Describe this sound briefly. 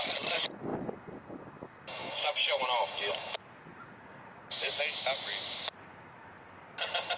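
Railroad radio chatter heard over a scanner: short transmissions of train-crew voices, each starting and stopping abruptly, with quiet gaps between them.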